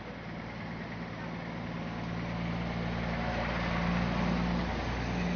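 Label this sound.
vehicle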